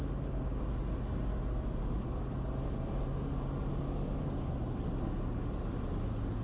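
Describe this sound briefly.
Car cruising at expressway speed.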